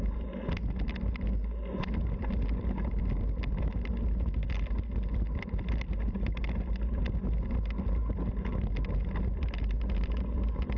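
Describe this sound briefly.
Mountain bike riding fast over dirt singletrack, heard from a camera mounted on the bike: loud wind rumble on the microphone over the tyres rolling on the trail, with a constant clatter of small knocks and rattles from the bike over rough ground.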